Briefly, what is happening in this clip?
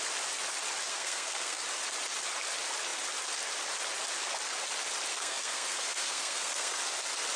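Recorded rain ambience: steady rain falling, with scattered light ticks of single drops.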